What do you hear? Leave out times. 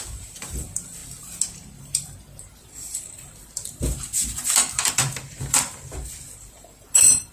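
Wooden chopsticks clicking and scraping against a white ceramic rice bowl as a child eats, with soft chewing between the clicks.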